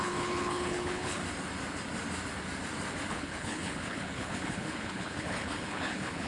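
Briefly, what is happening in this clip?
Loaded open freight wagons of a goods train rolling past on the rails: a steady rumble with wheel clatter over the rail joints.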